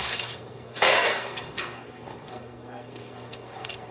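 Stainless steel pot and foil being handled: a brief rustle, then a louder metallic clatter about a second in, followed by a few light knocks.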